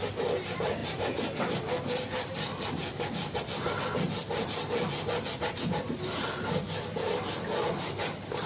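Fingers rubbing over oil pastel on paper to blend it: faint, quick, repeated rubbing strokes.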